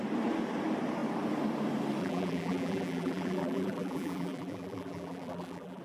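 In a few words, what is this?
fire engine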